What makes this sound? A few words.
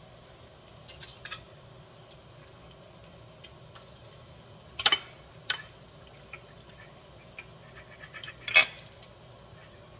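cutlery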